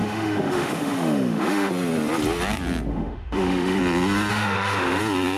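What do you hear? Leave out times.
Dirt bike engine revving up and down as it is ridden.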